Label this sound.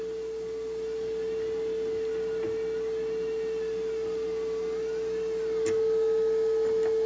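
radio test tone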